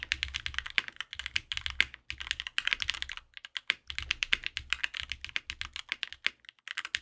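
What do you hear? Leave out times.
Typing on a Monokei x TGR Tomo custom mechanical keyboard with lubed and filmed Zaku switches in an aluminium plate, GMK keycaps and no foam: fast, continuous keystrokes. A few brief pauses break the typing.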